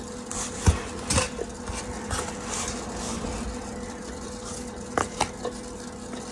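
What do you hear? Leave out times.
Cornstarch being chewed and a plastic spoon scraping and clicking in a plastic tub of cornstarch: scattered soft crunches and sharp clicks.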